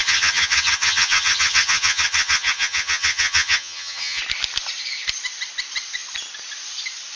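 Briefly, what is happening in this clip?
Swiftlets' roosting call ('suara inap'), the kind of lure recording played to draw swiftlets into a nest house to roost: fast, dense, buzzy chattering clicks.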